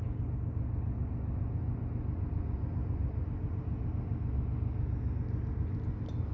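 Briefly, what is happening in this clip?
Diesel locomotive engine idling, a steady low hum.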